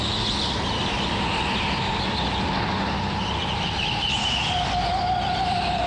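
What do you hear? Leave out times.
Racing go-kart heard from onboard: a steady motor whine over wind and road rumble, with tyres squealing in the corners as high wavering tones that rise and fall several times.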